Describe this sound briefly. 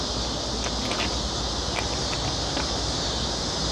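A steady chorus of insects chirring in high pitch.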